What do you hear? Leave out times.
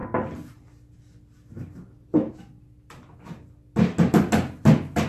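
Wooden knocks and bumps as a shop-cart case with pegboard side panels is handled and stood up on a workbench.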